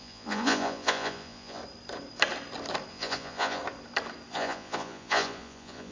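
Plastic toy utensil and plastic play food clicking and tapping against a small plastic toy frying pan as the food is stirred, in light, irregular clacks that start about half a second in.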